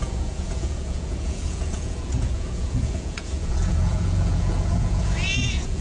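A house cat meows once, short and high, about five seconds in. Under it, a low rumble grows louder from about three and a half seconds in.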